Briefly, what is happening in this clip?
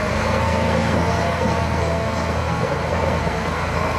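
John Deere 8R-series tractor's diesel engine running steadily as the tractor drives off.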